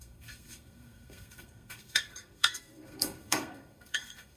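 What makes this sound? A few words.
knocks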